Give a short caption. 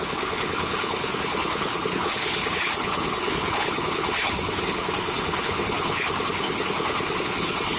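Portable concrete mixer's engine running steadily with a fast even beat. Now and then a shovel scrapes and iron pans knock as concrete is loaded into them.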